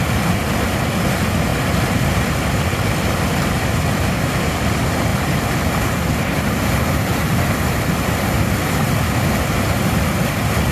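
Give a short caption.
Water rushing loudly and steadily over a low concrete weir and churning white in the pool below.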